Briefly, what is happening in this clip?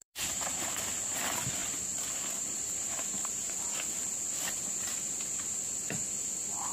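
Steady high-pitched chirring of insects, like crickets.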